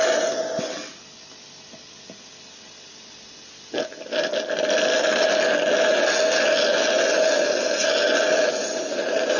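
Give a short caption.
Used refrigerator compressor running and sucking oil up from a cup through a tube, to refill itself with fresh compressor oil. The sucking is noisy, with a steady tone, and comes in two spells.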